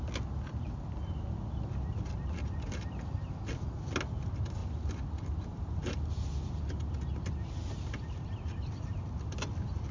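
Scattered light clicks and crackles from a squeezed glue bottle and fiberglass cloth being pressed and handled, with a brief hiss about two thirds of the way in, over a steady low rumble.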